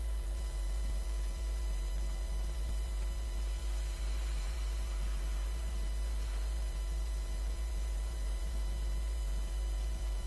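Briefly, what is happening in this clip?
Steady electrical mains hum, a low buzz at one unchanging pitch, with a faint background hiss.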